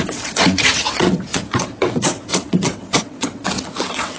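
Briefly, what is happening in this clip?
Hands stretching, poking and pressing slime, with rapid, irregular small clicks and pops.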